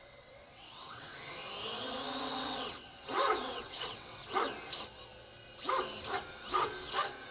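The four Racerstar BR2207S 2500KV brushless motors of a 4S 5-inch quadcopter running after arming. Their whine rises about a second in, holds, and cuts off about three seconds in, followed by about seven short throttle blips, each a quick rising-and-falling whine.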